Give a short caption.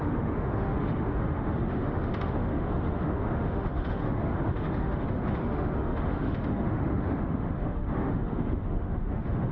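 Steady wind roar on the GoPro's microphone as a mountain bike is ridden fast over a dirt trail, with tyre noise and a few light clicks and rattles from the bike.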